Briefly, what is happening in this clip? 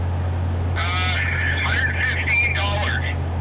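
Steady low drone of engine and road noise inside a pickup truck's cabin while driving at highway speed, with thin-sounding voices coming and going over it.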